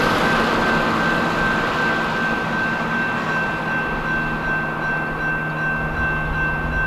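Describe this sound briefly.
Double-stack freight train led by a diesel locomotive approaching on the main line.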